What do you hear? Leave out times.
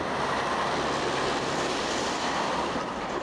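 City street traffic at an intersection: a low steady engine hum from nearby vehicles over general road noise, with wind on the microphone.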